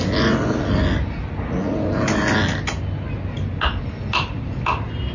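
French Mastiff (Dogue de Bordeaux) puppies grunting and growling low as they play-fight. In the second half come four sharp clicks, evenly spaced about half a second apart.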